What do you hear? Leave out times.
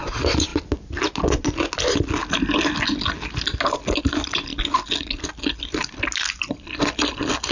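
Close-miked eating of kimchi stew with pork, tofu and ramen noodles: wet chewing with crisp, crunchy bites, broken by two short pauses.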